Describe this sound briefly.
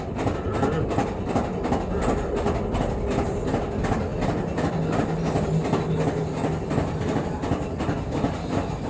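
Calico Mine Train cars rolling on their track, the wheels clattering in a steady rapid run of clicks over the rail joints. A low steady hum comes and goes under the clatter.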